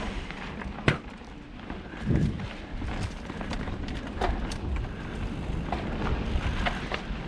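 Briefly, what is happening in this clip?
Mountain bike descending a dirt singletrack: wind buffets the microphone, tyres roll over the dirt, and the bike rattles with frequent sharp knocks over roots and bumps.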